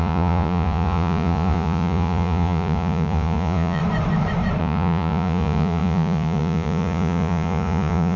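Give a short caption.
Wind rushing over the microphone of a camera on a bicycle descending a road at speed: a loud, steady rush of noise, heaviest in the low end.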